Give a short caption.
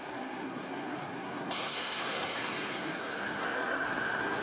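Electric trains in a large covered station: a steady rumbling noise of trains.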